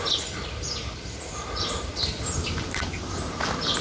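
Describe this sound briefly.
Small birds chirping in many short, high calls, over a faint low background hum.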